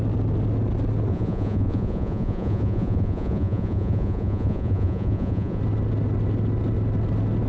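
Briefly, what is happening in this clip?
Harley-Davidson V-twin motorcycle cruising at a steady speed, its engine holding one even, low note under a constant rush of wind and road noise.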